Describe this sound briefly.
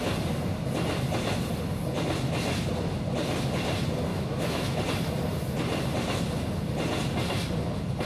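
A Seoul Subway Line 7 electric train crossing a steel railway bridge.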